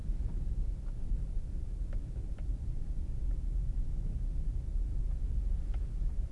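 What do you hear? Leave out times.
Low, steady rumble of a car driving slowly over a snow-packed parking lot, heard inside the cabin, with a few faint clicks.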